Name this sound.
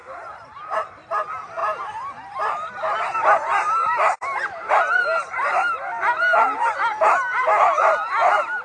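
sled dogs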